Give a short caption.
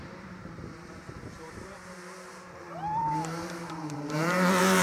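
Citroen Saxo rally car's engine coming through a hairpin, with a short rise in revs as it takes the bend.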